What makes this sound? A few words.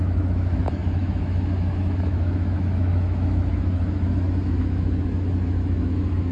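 vehicle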